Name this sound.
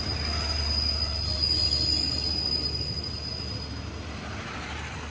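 passenger train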